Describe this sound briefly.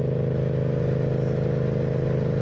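Yamaha MT-07's parallel-twin engine running at a steady cruise, its note holding one pitch.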